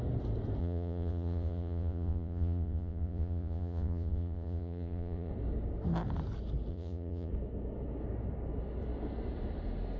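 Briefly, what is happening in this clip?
Volkswagen Golf engine running hard while driving over snow, its pitch rising and falling with the throttle and gear changes, over a steady rumble of tyres on snow.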